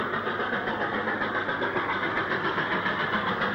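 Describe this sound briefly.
LMS Stanier 8F 2-8-0 steam locomotive working hard uphill on almost full regulator with a heavy iron ore train: a steady run of even, rhythmic exhaust beats.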